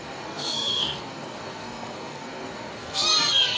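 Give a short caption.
Kitten meowing repeatedly.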